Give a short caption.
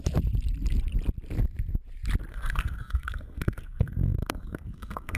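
Waterproof action camera handled and plunged into a swimming pool: a heavy low rumble of water and handling noise on the camera housing, broken by many sharp knocks, with muffled underwater gurgling.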